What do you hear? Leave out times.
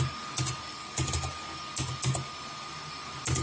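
Slow, one-key-at-a-time typing on a computer keyboard: about twenty separate key clicks at uneven intervals, with short pauses between small runs of keys.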